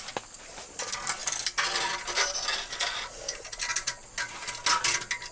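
Metal tongs clinking and scraping against the wire hooks that hold roast ducks inside a glazed clay jar oven, in irregular metallic clicks and rattles.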